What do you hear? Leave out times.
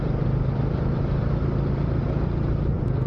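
Motorcycle engine running steadily under way, a constant low hum with road noise.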